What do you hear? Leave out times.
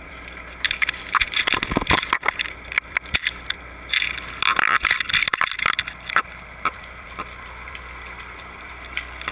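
Underwater sound picked up by a GoPro in its waterproof housing as it is towed on fishing line: rushing water and rapid irregular clicking and knocking, coming in bursts with quieter stretches between.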